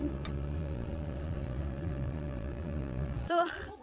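Diesel engine of a road-building dozer running steadily, heard from inside its cab: a low drone with a steady hum. It stops suddenly about three and a half seconds in.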